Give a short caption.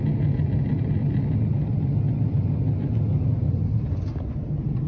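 John Deere 9500 combine's diesel engine running with the unloading auger emptying the grain tank into a truck.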